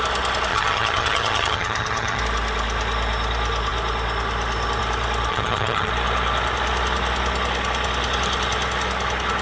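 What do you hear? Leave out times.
Crawler bulldozer's diesel engine running steadily under load while the blade pushes wet soil; the engine note shifts a few times.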